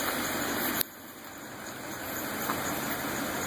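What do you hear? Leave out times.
Duramax 6.6-litre V8 turbodiesel of a GMC Sierra 3500 dump truck idling under a steady rushing hiss.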